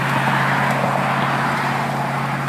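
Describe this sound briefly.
Highway traffic passing.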